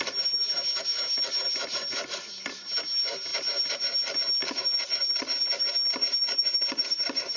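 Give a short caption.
Hand fretsaw cutting through a wooden board, a continuous rapid rasping of many short saw strokes.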